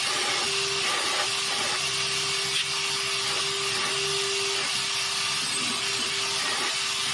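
Belt grinder running with a small metal piece held against the abrasive belt: a steady grinding hiss over a steady hum that drops out briefly now and then. It cuts off abruptly near the end.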